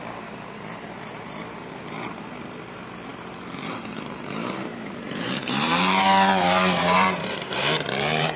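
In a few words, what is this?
model airplane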